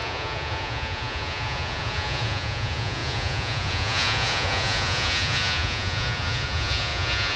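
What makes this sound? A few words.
jet engine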